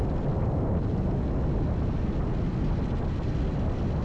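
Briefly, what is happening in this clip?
Motorcycle engine running steadily at a cruise, with a constant low drone and the rush of wind and road noise as heard from on the bike.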